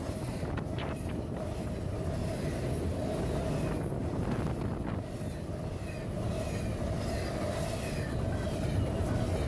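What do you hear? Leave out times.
Intermodal freight train of trailers and double-stack containers rolling past close by: a steady rumble of wheels on rail with a ringing tone and scattered clicks.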